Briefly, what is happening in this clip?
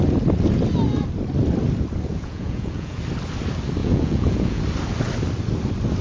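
Small waves washing and breaking over a pebbly shoreline, with wind buffeting the microphone in a steady low rumble.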